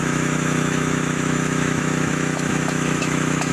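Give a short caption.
Engine-driven welding generator (welding plant) running steadily at a constant speed while stick-welding a steel pipe.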